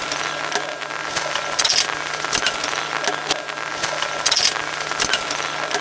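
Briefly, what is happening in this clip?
Homemade wooden-stick drawing machine running on a small electric motor.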